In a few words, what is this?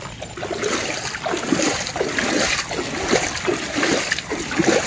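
wading footsteps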